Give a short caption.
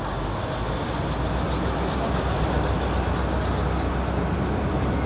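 Kominato Railway KiHa 200 diesel railcar pulling away from a station, heard from inside the cabin.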